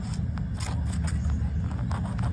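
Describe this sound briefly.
A coin scratching the coating off a scratch-off lottery ticket: a run of short, quick scrapes over a steady low hum.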